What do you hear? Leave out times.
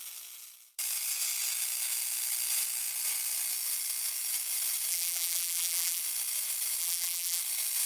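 High-voltage discharge in an argon-filled glass tube between neodymium magnet electrodes, giving a steady high hiss.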